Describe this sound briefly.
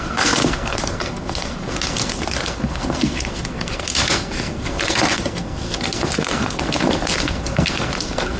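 Clear plastic wrapping crinkling and tearing as it is peeled off a cardboard box by hand, in irregular bursts of rustling.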